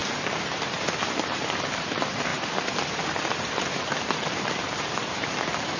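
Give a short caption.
Steady rain falling, with many separate drop hits ticking through it.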